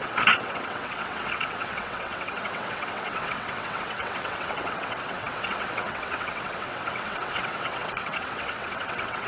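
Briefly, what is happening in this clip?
Soapbox car coasting downhill on asphalt, heard from on board.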